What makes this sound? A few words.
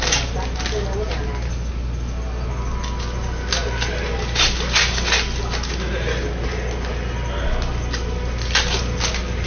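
card pack wrapper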